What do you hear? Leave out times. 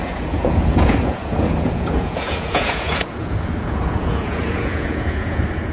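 Long-reach demolition excavator working on a concrete building: the machine's engine runs steadily under irregular crunching and clattering of breaking concrete and debris.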